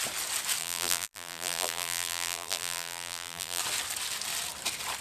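A hand in a plastic bag mixing raw duck pieces with marinade in a stainless steel bowl: wet squishing and slapping in many quick, irregular strokes. The sound cuts out for an instant a little over a second in.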